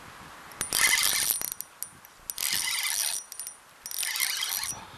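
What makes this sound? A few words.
fishing reel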